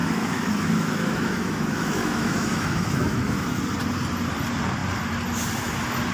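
A motor vehicle's engine running close by, a steady rumble mixed with road traffic noise.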